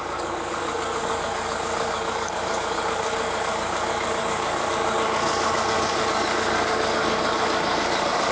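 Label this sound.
tractor engine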